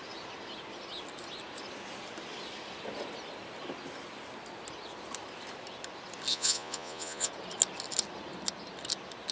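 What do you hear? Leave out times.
Small sharp clicks and scratches in irregular clusters: a toothpick and a plastic pick scraping inside the plastic connector socket of a Meyer plow light module as its contacts are worked clean. Under them is a steady faint hiss.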